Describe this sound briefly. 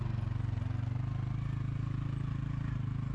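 Vehicle engine running steadily at low revs close by.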